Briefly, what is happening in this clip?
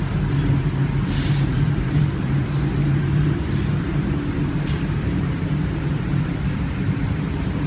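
Steady low hum of plant-room machinery (electric motors and pumps), with a few faint ticks.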